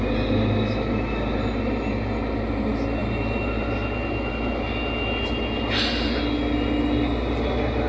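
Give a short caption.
Cabin noise of a NefAZ 5299 city bus under way.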